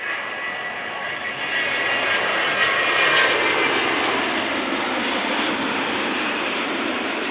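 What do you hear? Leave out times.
Boeing 787 Dreamliner's jet engines passing by.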